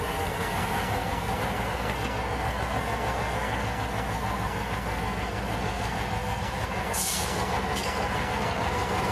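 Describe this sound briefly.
EMD G22 diesel-electric locomotive running slowly while shunting, its engine throbbing steadily and its wheels clicking over the rail joints and points, getting louder as it comes closer.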